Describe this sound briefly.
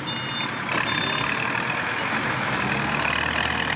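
Six-wheel dump truck's diesel engine running.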